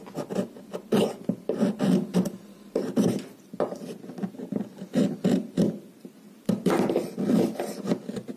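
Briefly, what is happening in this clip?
Folding pocket knife blade carving a block of wood: a dozen or more short, irregular scraping strokes as shavings are cut, with a few sharper ticks.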